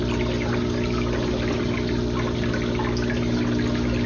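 Saltwater aquarium equipment running: a steady low hum from the pumps under a constant trickle of circulating water with small drips and pops.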